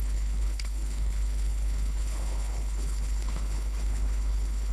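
Steady low electrical hum with a faint high whine over it, and a single sharp click a little under a second in.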